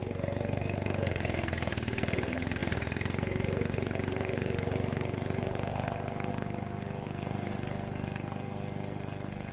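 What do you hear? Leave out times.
Vigorun VTC550-90 remote-control tracked mower's petrol engine running steadily under load as it cuts through long grass.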